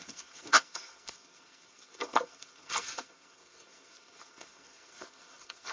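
Wooden-handled scratch awl tracing around a paper template on leather: a handful of short, faint scratching strokes, the sharpest about a second in.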